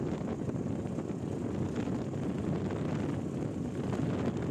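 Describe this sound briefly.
Wind buffeting the microphone and road noise inside a moving auto-rickshaw: a loud, steady rush.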